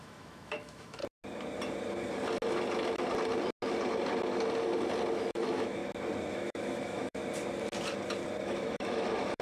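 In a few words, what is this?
machine tool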